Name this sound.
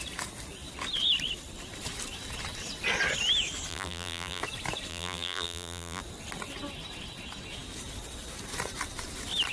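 animal call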